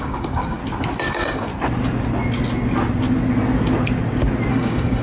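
Two sharp clinks of eating utensils against a ceramic dish, a moment apart, about a second in. Then a low steady hum sets in.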